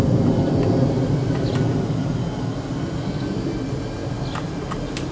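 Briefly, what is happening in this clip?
Outdoor street ambience.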